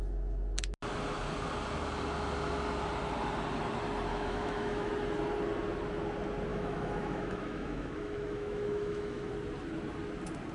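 Tesla Model 3's cooling system running steadily under the bonnet during its service-mode battery health test: a steady fan-like whoosh with a thin constant whine.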